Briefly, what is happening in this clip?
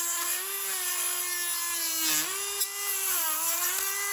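Dremel rotary tool with a sanding drum whining at high speed. Its pitch dips again and again as the drum is pressed into the fiberglass around a leash plug.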